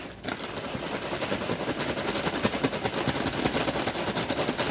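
Plastic zip-top bag crinkling and rustling while crushed Oreo cookie crumbs are shaken out of it, a dense run of small crackles.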